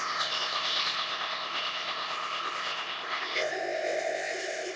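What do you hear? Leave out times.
Reading & Northern 425, a 1928 Baldwin steam locomotive, approaching, its noise growing steadily louder.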